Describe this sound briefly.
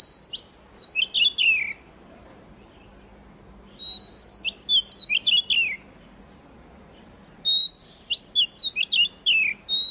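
Oriental magpie-robin singing.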